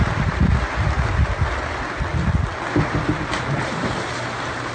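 Heavy rain pouring onto a swimming pool, a steady hiss, with low rumbling gusts of wind on the microphone in the first second or so. About three and a half seconds in, a person jumps into the pool with a big splash.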